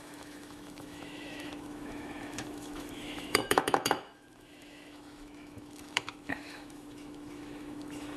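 A metal spoon scraping and clinking against ceramic dishware as hot baked blueberry dessert is dished out of a slow-cooker crock, with a quick run of clinks about halfway through and two more single clinks later. A steady low hum sits underneath.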